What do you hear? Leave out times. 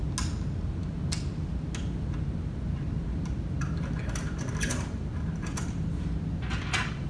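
Scattered small metallic clicks and scrapes as screws are turned by hand into profile mounts on an aluminium linear actuator carriage.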